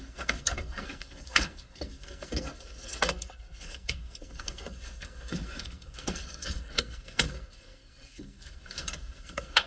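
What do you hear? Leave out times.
Irregular clicks, taps and rustling as hands shift wires and plastic connectors against the sheet-metal cabinet of an electric air handler, over a steady low rumble.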